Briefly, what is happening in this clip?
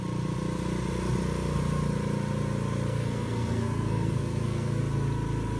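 125cc four-stroke pit bike engine idling steadily with no revving. It runs evenly and smoothly, an engine in good mechanical order.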